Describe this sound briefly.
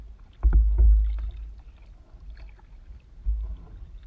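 Kayak being paddled.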